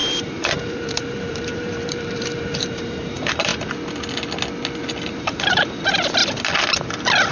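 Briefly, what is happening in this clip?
Thin aluminum sheet-metal airbox parts and small hand tools being handled, making scattered clinks, rattles and clicks in short irregular bursts.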